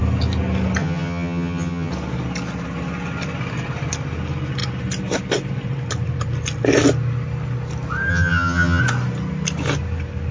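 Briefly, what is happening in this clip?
Close-up eating sounds: chewing and wet mouth clicks from a man eating rice and fish curry by hand, with scattered sharp clicks throughout and fingers squishing through curry in a steel bowl.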